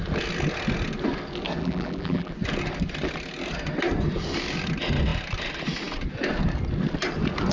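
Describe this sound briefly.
Mountain bike descending a dirt forest trail: tyres running over dirt and roots, with the frame and chain rattling and a ratcheting clicking from the drivetrain as it coasts. Scattered sharp knocks from bumps throughout.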